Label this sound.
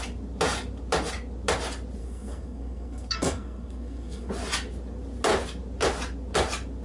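bench scraper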